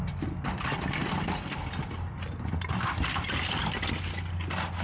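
Ice being knocked and broken off: irregular knocks and cracks with scraping, over a steady low engine-like hum.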